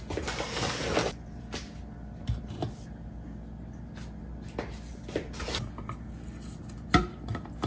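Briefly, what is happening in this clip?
Flour tipped from a bowl into a Rotimatic's flour container with a brief sliding hiss.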